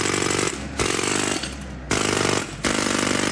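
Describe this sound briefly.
Jackhammer breaking up asphalt in a pothole, running in about six short bursts of rapid blows with brief pauses between.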